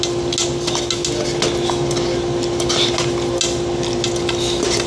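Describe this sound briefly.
Welsh corgi licking an already-clean plastic food bowl over and over.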